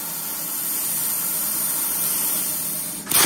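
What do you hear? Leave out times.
Everlast 82i plasma cutter on a CNC table: a steady hum from the machine.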